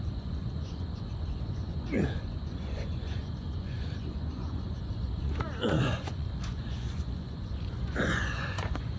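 A man's forceful exhales and grunts while doing push-ups, about five of them, each falling in pitch, the loudest about five and a half seconds in. Under them, a steady high trill of crickets.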